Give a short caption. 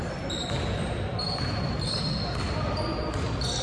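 Basketball game on a hardwood gym floor: the ball bouncing, sneakers squeaking in short high chirps, and players and spectators calling out, all echoing in a large hall.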